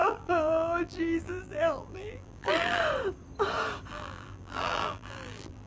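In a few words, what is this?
woman crying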